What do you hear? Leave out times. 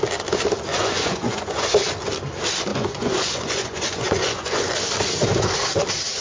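Polystyrene foam packaging and a cardboard box rubbing and scraping against each other as a foam-packed rifle is slid out of the box by gloved hands, with irregular rustles and knocks throughout.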